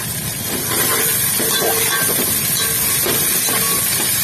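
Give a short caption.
Chopped vegetables (peas, capsicum, onion, carrot) sizzling in hot oil in a metal pot while a metal spatula stirs them, clinking and scraping against the pot.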